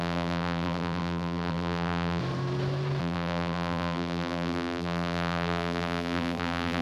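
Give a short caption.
Yamaha FZ6n's 600 cc inline-four with an aftermarket Leo Vince exhaust, heard from onboard at speed.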